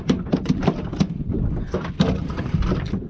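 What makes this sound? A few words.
boat hull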